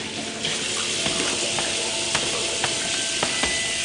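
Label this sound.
water tap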